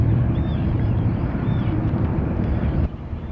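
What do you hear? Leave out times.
Low, steady rumble of passing ships' engines and wind on the microphone, with birds calling over it in many short, high calls.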